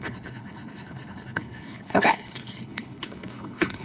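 A metal jewelry hook clasp rubbed back and forth on a black testing stone, a faint rapid rasping that stops about two seconds in, followed by a light click near the end. The rubbing leaves a streak of metal on the stone for an acid test of whether the piece is sterling silver.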